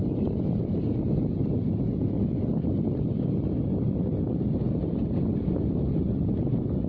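Steady low rumble of a car in motion at slow speed, heard from inside the cabin.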